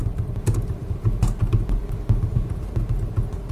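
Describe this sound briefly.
Typing on a computer keyboard: a fast, irregular run of key clicks as a line of code is entered.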